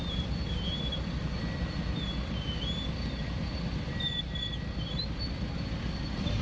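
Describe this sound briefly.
Low, steady rumble of car and motorcycle engines idling and creeping in a traffic jam.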